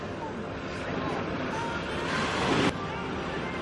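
Small sea waves washing against a sandy, rocky shoreline, with wind buffeting the microphone and faint voices in the background. A louder rush builds just past two seconds in and stops abruptly before three seconds.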